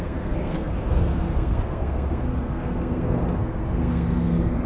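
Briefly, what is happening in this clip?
A steady low engine drone from a distant motor, with faint steady hum tones and no sharp events.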